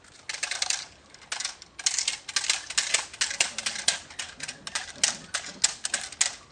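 Training stick clattering in rapid, irregular sharp clacks as it is shaken and waved over a Malinois puppy that is tugging on a rag.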